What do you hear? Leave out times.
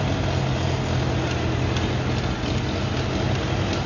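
1952 Farmall Super A tractor's four-cylinder gasoline engine running steadily at low speed.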